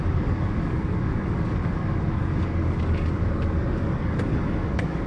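Steady low road and engine noise of a moving car, heard from inside the cabin.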